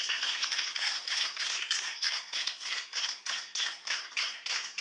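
A crowd of schoolchildren clapping: scattered applause that settles, about two seconds in, into rhythmic clapping in unison at about three claps a second.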